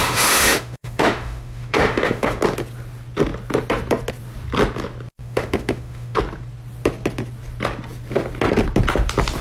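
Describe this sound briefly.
Fidget toys being set down, pushed and picked up on a paper sheet over a rug: irregular light thunks and taps, with paper rustling and sliding between them.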